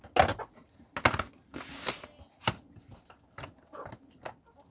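Sharp knocks and clicks from a plastic feed bucket being handled, with a short rustling hiss of dry grain, cracked corn scratch, spilling into it about one and a half seconds in.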